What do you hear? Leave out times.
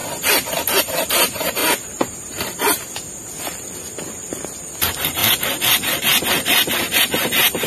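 Hand saw cutting through a wooden pole in quick back-and-forth strokes, in three bouts with short pauses between them.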